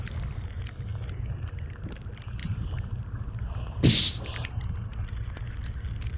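Steady low rumble of wind and the boat on open sea, with scattered small ticks and one loud sharp knock about three and a half seconds in.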